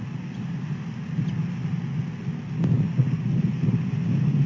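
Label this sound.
wind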